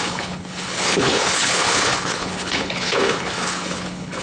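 Plastic bags and bubble-wrap packing rustling and crinkling as they are handled and lifted out of a cardboard box, most busily in the first three seconds.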